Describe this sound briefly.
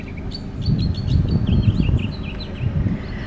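Small birds chirping outdoors.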